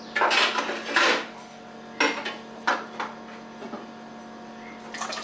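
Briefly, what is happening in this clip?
Steel pot, spoon and glass clattering in a stainless steel kitchen sink during washing up: a series of sharp clinks and knocks, with tap water running briefly.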